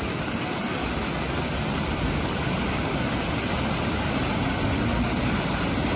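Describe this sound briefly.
Muddy floodwater rushing fast over a road in a torrent, a steady loud rushing noise of churning water.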